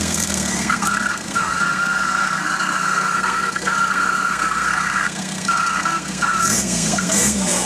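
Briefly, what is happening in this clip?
Off-road competition buggy's engine idling steadily.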